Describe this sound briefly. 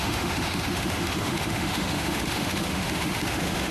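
Old engine running steadily with a low hum.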